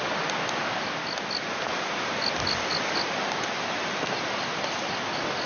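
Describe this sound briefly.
Crickets chirping in grass over a steady hiss.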